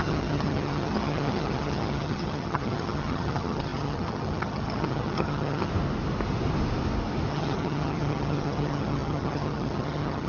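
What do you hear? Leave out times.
Wind buffeting the microphone over the steady wash of ocean surf breaking against rocks.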